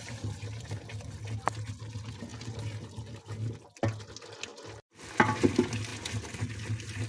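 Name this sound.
frying food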